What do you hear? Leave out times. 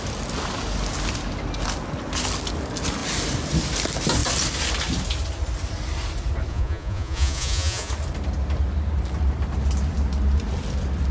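Irregular rustling and crunching of footsteps in dry leaves and debris.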